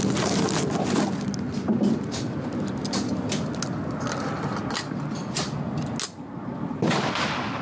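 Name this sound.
gunshot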